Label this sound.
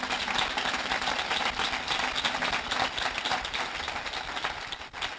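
audience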